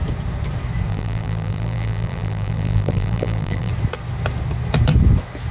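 Handling noise from clear rubber stamps and an acrylic stamping block on paper: soft rubbing and light taps over a steady low hum, with a louder knock about five seconds in.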